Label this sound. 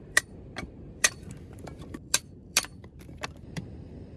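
metal strikes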